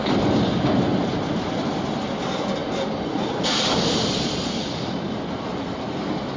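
Freight train's covered box wagons rolling past close by, a steady rumble and clatter of wheels on rail, with a sharp knock about half a second in. A sharp high hiss rises over the rumble about three and a half seconds in and lasts about a second and a half.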